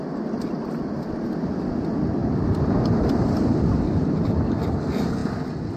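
Rushing noise of surf and wind at the shore. It swells to its loudest about halfway through, then eases off.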